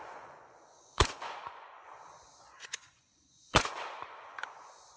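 Two pistol shots about two and a half seconds apart, each followed by a long echo across the range, with a few fainter sharp cracks between and after them.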